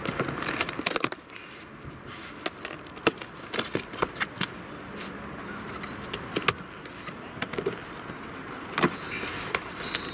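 A box cutter slicing along the taped seam of a cardboard box, then the stiff cardboard flaps being pulled open and folded back, with scattered scrapes, creaks and taps.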